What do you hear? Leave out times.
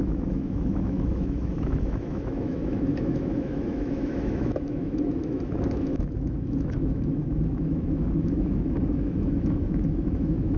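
Steady wind rush and road rumble picked up by an action camera mounted on a road bike's handlebar, riding at race speed over paved streets.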